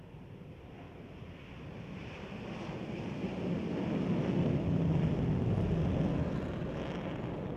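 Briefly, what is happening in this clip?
B-1B Lancer's four General Electric F101 afterburning turbofan engines on take-off in full afterburner.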